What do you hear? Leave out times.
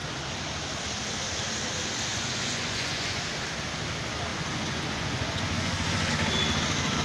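Steady heavy rain and wind noise, with vehicle engines running and passing slowly on the wet road.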